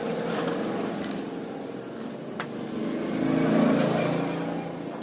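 A passing motor vehicle's engine, swelling to its loudest about three and a half seconds in and then fading, with a few light clicks.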